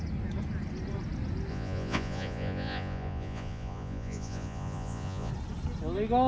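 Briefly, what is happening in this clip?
A few sharp knocks of softball play, ball striking bat or glove.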